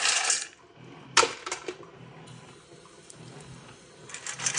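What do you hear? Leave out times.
Water running from a kitchen tap into a stainless steel bowl of dry dog kibble. After a brief loud splash and a few quieter pauses.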